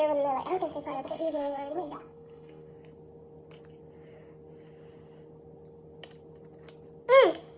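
A girl's wordless vocalizing, high-pitched from the sped-up footage, for the first two seconds, then a quiet stretch with a few faint clicks, and a short vocal sound falling in pitch near the end. A steady low hum runs underneath.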